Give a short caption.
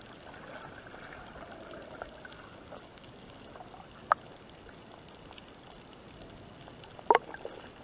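Muffled underwater ambience heard through an underwater camera during a freedive: a steady low hiss broken by scattered sharp clicks and knocks.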